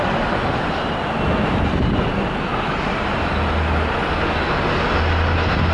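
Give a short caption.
An MP15 diesel switcher locomotive with a string of loaded tie cars rolls slowly toward the listener, its engine running with a low, uneven throb.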